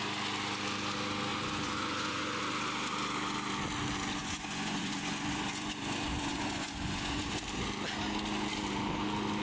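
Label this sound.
lawnmower engine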